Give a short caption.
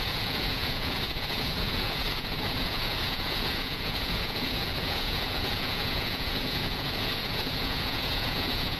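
Inside the cabin of a moving diesel railcar: a steady loud rumble of wheels on track and running gear.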